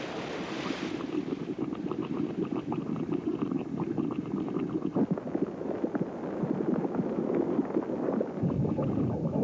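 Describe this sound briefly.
Boiling geothermal hot-spring pool bubbling, with many small irregular pops and gurgles over a steady rushing.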